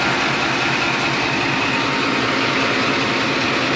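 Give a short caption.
Diesel-electric locomotive (Pakistan Railways ZCU-20) idling steadily, a continuous low engine hum with a constant rushing noise over it.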